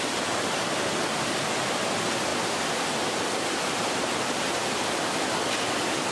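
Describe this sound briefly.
Steady, unbroken rush of flowing water from a stream.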